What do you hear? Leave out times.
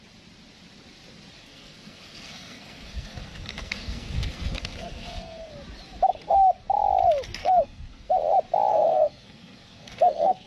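Spotted dove cooing repeatedly in short phrases of two or three low coos.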